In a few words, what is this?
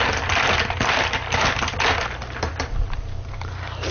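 carbonated water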